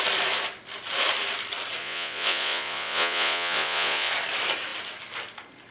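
Clear plastic bag crinkling and rustling as it is pulled off a handheld laser rangefinder, a dense crackle that dies away about five and a half seconds in, followed by a few light clicks.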